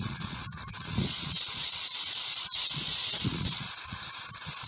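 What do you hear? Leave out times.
Ghost radio (spirit box) static: a steady hiss with a shrill high tone running through it, and faint brief fragments of sound coming and going underneath.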